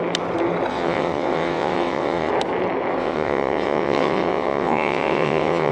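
Steady rush of wind over the microphone and tyre noise from a mountain bike rolling fast on asphalt, with a couple of sharp clicks from the bike about a second and two and a half seconds in.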